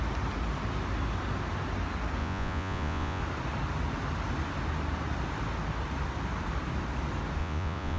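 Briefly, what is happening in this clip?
Steady rumble of engines and traffic, with nothing standing out above it.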